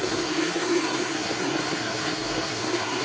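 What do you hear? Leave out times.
Vitamix blender motor running steadily at high speed with a strong whine.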